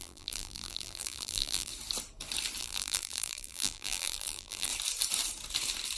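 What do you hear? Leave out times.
Plastic packaging crinkling and tearing as small accessories are unwrapped by hand.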